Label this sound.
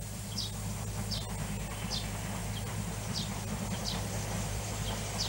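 bird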